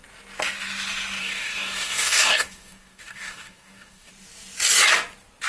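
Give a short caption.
Filling knife scraping waterproof filler along a plastered inside corner.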